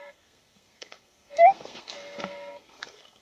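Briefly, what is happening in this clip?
Metal detector sounding its target tone: several short beeps.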